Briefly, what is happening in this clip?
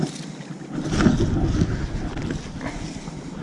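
Largemouth bass splashing at the surface as it is reeled to the bank and lifted from the water.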